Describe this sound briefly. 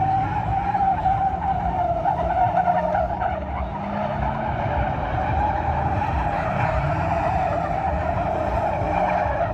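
A car doing donuts: its tyres squeal continuously, with the engine running underneath.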